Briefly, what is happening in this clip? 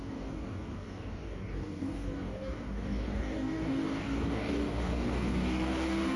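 A Scania OmniCity double-decker bus's diesel engine drives past close by, the engine note rising and falling as it pulls through.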